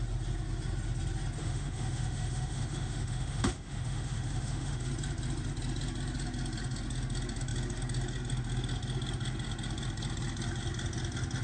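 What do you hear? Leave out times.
The 402 cubic-inch big-block Chevrolet V8 in a 1954 Chevrolet pickup idling steadily, a loud, even low rumble.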